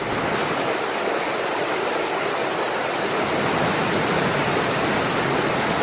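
Steady rush of a tall waterfall pouring onto rocks, with the rocky creek cascading below it.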